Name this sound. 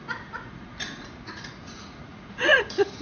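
laughter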